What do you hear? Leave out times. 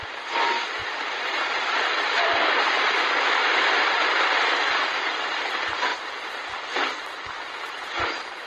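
Subway train in motion.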